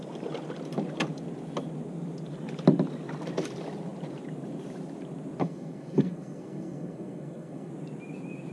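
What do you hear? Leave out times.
Paddling and handling noise in a canoe along brush.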